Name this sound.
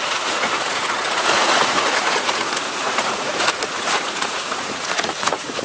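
hull water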